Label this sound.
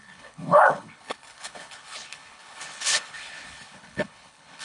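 dog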